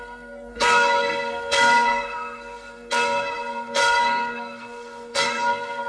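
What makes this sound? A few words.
church bell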